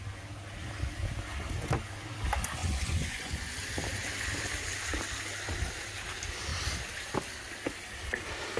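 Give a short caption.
Wind buffeting the microphone in an uneven low rumble, over the faint splashing of a garden koi pond's waterfall, with a few light clicks.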